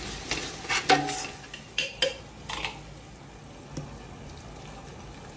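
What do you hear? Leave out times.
Metal ladle scraping and knocking against a large steel cooking pot as ginger-garlic paste is stirred into frying onions and herbs.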